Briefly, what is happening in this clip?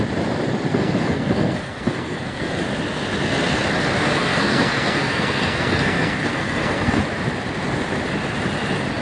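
Wind rushing and buffeting over the microphone of a moving Suzuki scooter, with the scooter's engine and tyre noise underneath.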